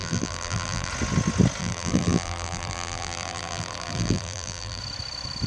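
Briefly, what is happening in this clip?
MTZ-82 tractor's four-cylinder diesel engine running as it pulls a cultivator through tilled soil, growing steadily louder as it approaches.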